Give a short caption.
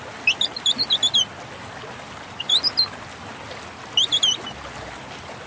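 Small birds chirping over a steady hiss.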